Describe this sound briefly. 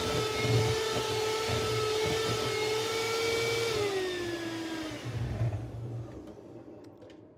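Electric hand mixer running steadily with a constant whine as its beaters whip buttercream in a plastic bowl.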